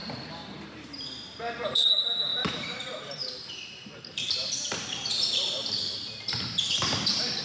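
Basketball game in a gym: a ball bouncing on the hardwood, short high squeaks of sneakers on the court floor, mostly in the second half, and background voices from players and spectators.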